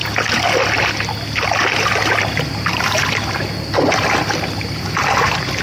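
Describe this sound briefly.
Legs wading through shallow pond water: irregular swishes and splashes with each step.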